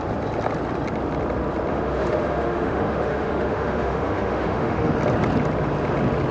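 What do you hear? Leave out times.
Steady road and wind noise from a moving vehicle's ride on a paved road, with wind rushing over the microphone and a low rumble underneath.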